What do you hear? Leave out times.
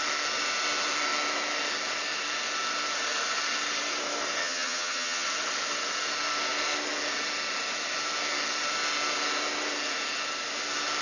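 Homemade belt grinder running steadily, with a small piece of steel pressed against the moving abrasive belt at times: a continuous grinding hiss over a steady motor tone.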